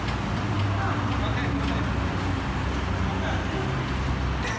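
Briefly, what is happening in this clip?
Pickup basketball game on a hard court: the ball bouncing, short clicks and knocks of play, and players calling out.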